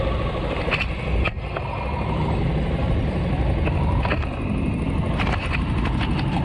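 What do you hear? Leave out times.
Motorcycle engine running at low street speed, heard from on the bike.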